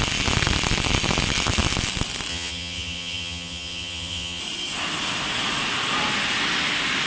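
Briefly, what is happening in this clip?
Robotic MIG welding arc crackling on steel plate.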